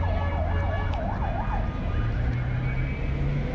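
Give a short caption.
Emergency vehicle siren on a fast yelp.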